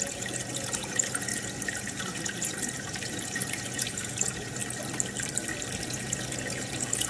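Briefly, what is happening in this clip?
Aquarium water bubbling and splashing steadily as air from the aerator rises to the surface, with a continuous low hum underneath.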